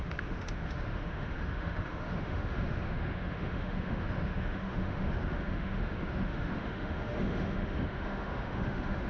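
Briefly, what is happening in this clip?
Steady rumble of a vehicle on the move, with wind buffeting the microphone.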